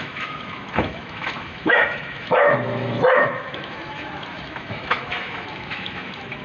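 A dog barks three times in quick succession about one and a half seconds in. A few short sharp clicks come before and after the barks.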